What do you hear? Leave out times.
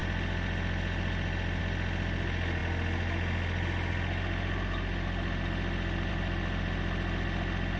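John Deere 3025E compact tractor's three-cylinder diesel engine running steadily under load as it drives a PTO post hole digger auger boring into sandy soil.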